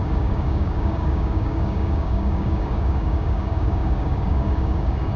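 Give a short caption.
Steady running noise inside the driver's cab of a DB class 442 (Bombardier Talent 2) electric multiple unit under way: a continuous low rumble of wheels on track, with a faint steady high whine.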